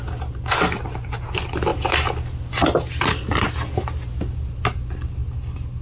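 Rustling and crinkling of a makeup pouch and a printed cardstock insert card being handled and pulled out, in several short faint bursts.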